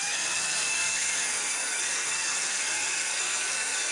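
Cordless drill starting up and running steadily as it bores a small pilot hole into wood; its motor whine rises briefly in pitch at the start, then holds steady.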